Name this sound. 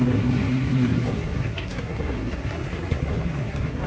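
car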